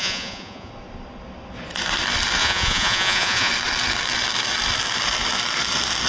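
Wire-feed welder arc crackling. First a brief tack right at the start, then about two seconds later a steady weld of about four and a half seconds that stops suddenly. The nut is being welded onto a broken-off bolt.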